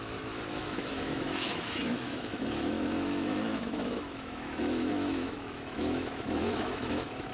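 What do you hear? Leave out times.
Dirt bike engine revving up and down as it is ridden on and off the throttle along a tight trail.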